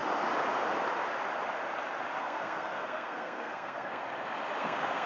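Small Atlantic waves breaking and washing up a sandy beach: a steady surf wash that swells and eases gently.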